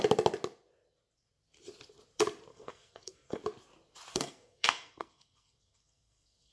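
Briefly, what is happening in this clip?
A raw egg shaken hard inside a lidded plastic container, knocking and sloshing against the walls in fast rattling bursts: a short burst, a few single knocks.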